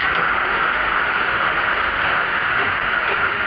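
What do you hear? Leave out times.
A 4x4 driving slowly along a rough dirt trail, heard from a camera mounted on the outside of the vehicle.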